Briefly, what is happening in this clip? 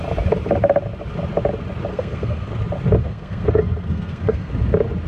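R32 subway car rolling along elevated track, heard from inside the front car: a steady rumble of wheels and running gear with frequent clicks and knocks as the wheels cross rail joints.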